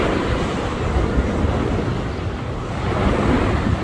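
Surf washing onto a sandy beach, a steady rush that swells twice, with wind on the microphone.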